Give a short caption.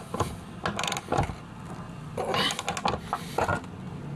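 A hand tool turning a bolt on a Kugoo M3 Pro electric scooter: quick runs of small metallic clicks and clinks.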